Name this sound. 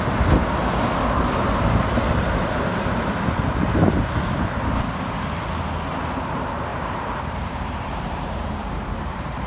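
truck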